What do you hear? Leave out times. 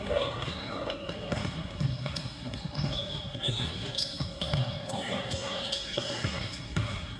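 A basketball game in an echoing gym: the ball bounces repeatedly on the hardwood floor, sneakers squeak in short bursts, and players and spectators call out in indistinct voices.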